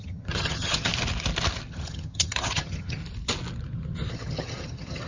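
Plastic bag crinkling and rustling in irregular bursts as it is handled, with one sharp click about two seconds in.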